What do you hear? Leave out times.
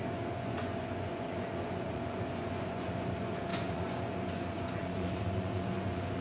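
Interior of an MTR M-train metro car pulling out of the station into the tunnel: a steady hum and rumble of the running train.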